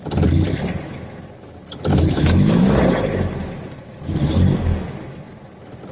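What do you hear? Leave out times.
A Sunbeam Mk3's 2267cc four-cylinder overhead-valve engine being cranked over by its starter in three short attempts.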